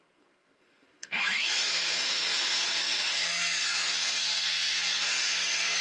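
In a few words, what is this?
circular saw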